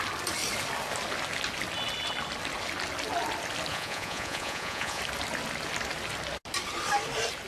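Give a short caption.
A metal spatula scraping and stirring chicken curry around a two-handled metal wok, in irregular strokes over the curry's steady sizzle.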